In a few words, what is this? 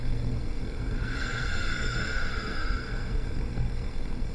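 room tone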